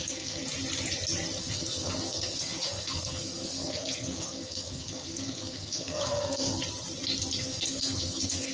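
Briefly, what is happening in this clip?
Paneer cubes sizzling in hot mustard oil in a kadai: a faint, steady hiss with frequent small crackles and pops.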